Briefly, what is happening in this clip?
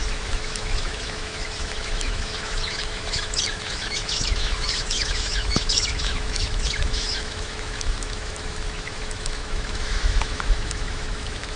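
Rain falling on a shallow pool: a steady wash of patter with separate drop hits ticking through it, over a faint steady hum.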